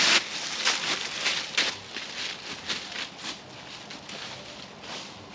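Footsteps and trekking-pole strikes crunching through dry fallen leaves on a hiking trail, loud at first and fading as the hiker walks away uphill.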